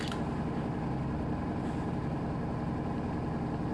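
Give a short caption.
Cabin sound of a Hino Poncho small city bus (2DG-HX9JLCE): its diesel engine running with a steady, even hum.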